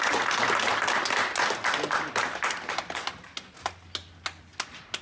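Concert audience applauding. The applause thins out over about three seconds until only a few single claps remain.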